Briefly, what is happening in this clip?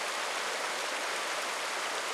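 Shallow, rocky mountain creek flowing steadily over stones: an even, unbroken rush of water.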